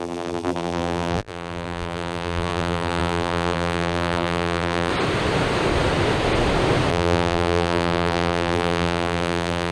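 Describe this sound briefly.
Rough ocean surf breaking and washing up a sandy beach among rocks, a continuous rushing wash with brief lulls, under wind buffeting the microphone. The heavy surf comes ahead of a hurricane passing offshore.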